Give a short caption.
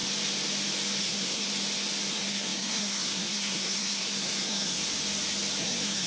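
Fat sizzling steadily in a black steel frying pan on the stove, a continuous hiss that grows slightly louder as the liquid cooks away.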